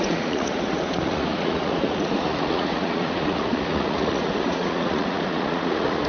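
River water flowing steadily, a constant rippling rush, with a few faint clicks.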